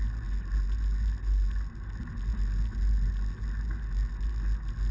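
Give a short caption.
Steady loud rumble of a fatbike riding on packed snow: the fat tyres rolling and wind on the handlebar-mounted camera's microphone, without a break.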